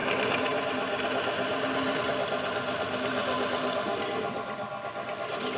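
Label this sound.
drill press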